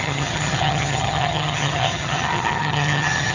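Birds calling: short, level whistled notes repeated several times, over a steady high-pitched hiss.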